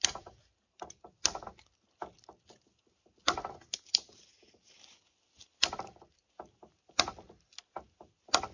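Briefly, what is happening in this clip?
Odenwolf W machete chopping into a dead tree trunk.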